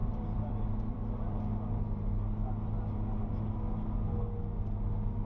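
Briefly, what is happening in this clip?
Cab-interior sound of a Claas Jaguar 870 self-propelled forage harvester at work, its engine and chopping drivetrain running at steady working speed with a deep, even hum.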